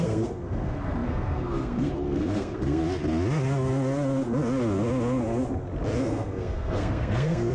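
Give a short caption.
1988 Suzuki RM250 two-stroke single-cylinder motocross engine being ridden hard, its pitch climbing and dropping over and over as the throttle opens and closes through the gears. Irregular bursts of rushing noise come and go over the engine.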